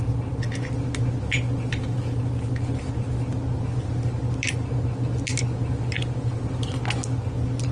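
Scattered small clicks and taps of a 2 mm Allen key working the two pinch bolts on a bicycle dropper post's head, with the parts handled between turns, over a steady low hum. The sharpest clicks come about one and a half, four and a half and five and a half seconds in.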